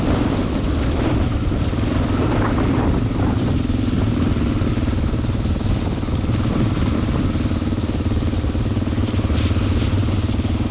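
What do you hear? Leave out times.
Vehicle engine running at fairly steady revs while driving a rough track, the pitch rising and falling a little, with scattered knocks and rattles.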